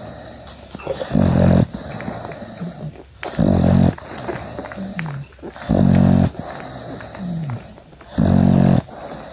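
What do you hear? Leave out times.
English bulldog snoring.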